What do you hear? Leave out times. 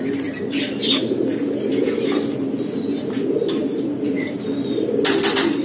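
Domestic pigeons cooing in a loft, a steady low warbling chorus, broken by short bursts of wing flapping.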